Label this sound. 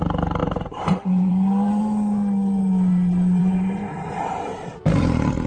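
tiger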